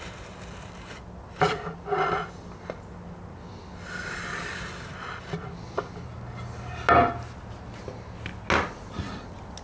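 A curly teak board and hand tools handled on a wooden workbench while the wood is marked out: a few sharp wooden knocks, the loudest about six and a half seconds in and another about eight and a half seconds in, with short scratchy rubbing sounds in between.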